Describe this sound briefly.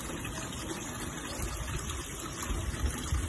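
Koi pond water splashing and trickling steadily from its inflow and bubbling surface.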